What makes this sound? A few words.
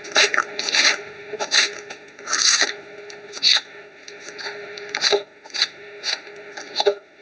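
crunching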